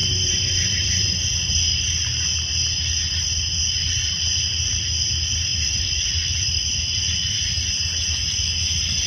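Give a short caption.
Late-summer night insect chorus: crickets trilling steadily at several high pitches.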